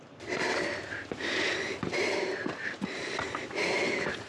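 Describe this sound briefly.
A hiker's footsteps on rock steps and loose stone: sharp clicks and scrapes of boots at an uneven pace. Between them, the hiker breathes hard from the steep climb, in bursts through the nose and mouth.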